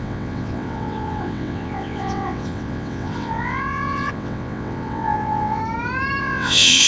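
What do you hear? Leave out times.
Two cats, a gray tabby and a ginger, yowling at each other in a fight standoff.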